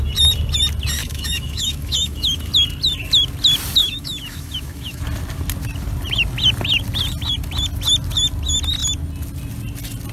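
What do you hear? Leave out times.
Several ducklings peeping: rapid runs of short, high-pitched peeps in bouts, broken by brief pauses.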